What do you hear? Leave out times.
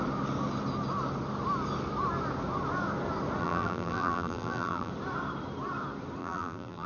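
Distant birds calling.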